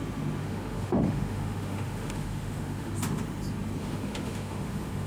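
Steady low hum of a hall with stage noises from performers moving about: one dull thump about a second in, then a few light knocks.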